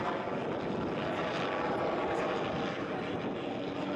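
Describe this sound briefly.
MD 500 light helicopter flying an aerobatic display: its turbine and rotor run loud and steady.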